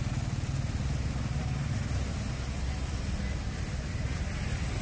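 Small motor scooters running close by, a steady low engine rumble.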